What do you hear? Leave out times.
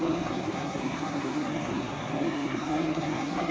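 JCB 3DX backhoe loader's diesel engine running steadily under load while the backhoe arm digs, with a steady hum over the engine noise.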